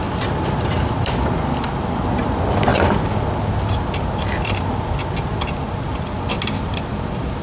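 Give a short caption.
Small metallic clicks and clinks from working on a duplex electrical receptacle: wire being hooked onto its brass terminal screws and a screwdriver turning and tightening them. The clicks come irregularly.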